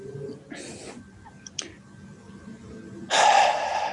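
A man breathing out close to the microphone: a faint breath about a second in, then a loud sigh near the end, with a small click between them.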